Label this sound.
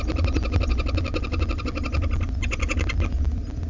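barn owl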